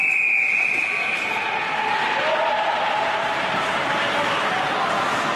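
A referee's whistle blows one long, steady, high blast about a second long and then fades, stopping play after the goalie's save. After it there is the rink's background of distant voices.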